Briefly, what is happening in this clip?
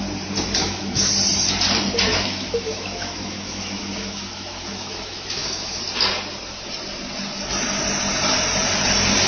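Automatic cap assembly machine running.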